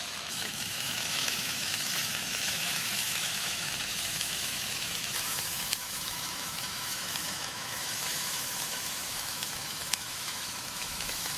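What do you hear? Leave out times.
Thick slabs of meat sizzling steadily in a hot cast-iron skillet, with a few sharp clicks of metal tongs against the pan.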